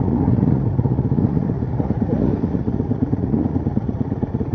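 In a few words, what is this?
motorcycle engine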